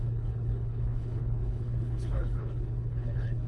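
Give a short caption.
Steady low drone of a Mitsubishi Lancer Evolution IX cruising at freeway speed, heard from inside the cabin: engine and tyre noise blended into one constant hum.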